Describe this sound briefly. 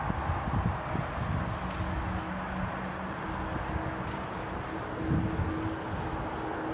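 Steady low rumble of the tunnel's background noise.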